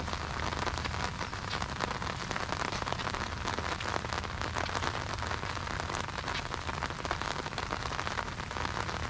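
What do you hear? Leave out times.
Steady rain falling on an umbrella held overhead and on the wet ground around, a dense patter of fine drops over a low rumble.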